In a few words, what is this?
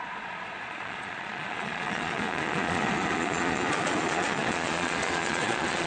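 electric locomotive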